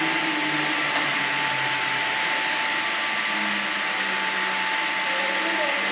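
Steady running noise of a train: an even rumble and hiss with constant high whining tones, and faint voices underneath.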